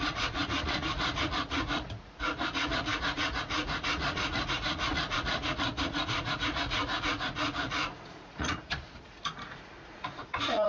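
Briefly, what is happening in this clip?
A file rasping back and forth round the joint between an antler thumbstick head and its wooden shank, blending the joint flush and down to the tape.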